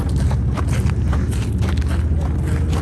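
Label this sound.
footsteps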